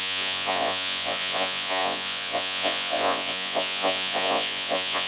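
Sliced garlic, onion and tomato sizzling steadily in hot oil in a metal kadai, while a spoon stirs them with repeated scrapes and taps against the pan, a few each second.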